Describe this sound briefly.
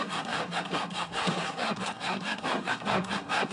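Hand mitre saw cutting through a piece of scrap wood with quick, even back-and-forth strokes.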